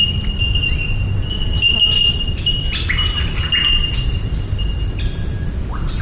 Blue Mountains National Park, NSW, Australia - Bellbirds in the blue mountains